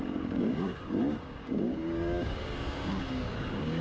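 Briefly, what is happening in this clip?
Dirt bike engine under way on a trail.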